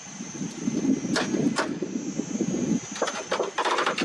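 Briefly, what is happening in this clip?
Irregular sharp knocks and clicks from hand work.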